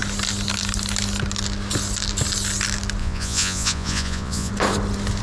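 Aerosol spray-paint can hissing in short bursts as a tag is sprayed, with one longer, clearer hiss near the end, over a steady low hum.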